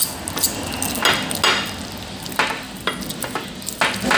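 A metal fork mashing ripe avocado in a bowl: irregular squishing strokes, with the tines clinking and scraping against the bowl.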